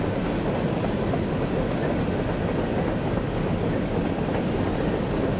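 Freight train cars rolling past, a steady noise of steel wheels running on the rails.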